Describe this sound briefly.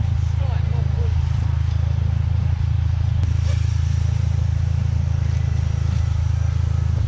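Car engine idling, a steady low drone that holds even throughout.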